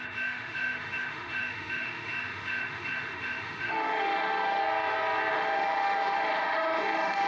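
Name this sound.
train horn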